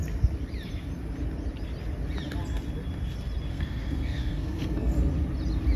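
Birds chirping in short, falling calls over a low rumble from a distant approaching express train hauled by a WAP5 electric locomotive; the rumble grows a little louder near the end. A single sharp tap about half a second in.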